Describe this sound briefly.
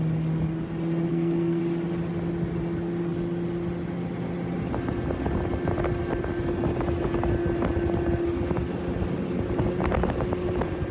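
25 hp Johnson outboard motor running steadily under way on a 14 ft jon boat.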